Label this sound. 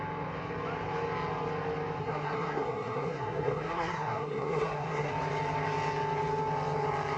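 motorboat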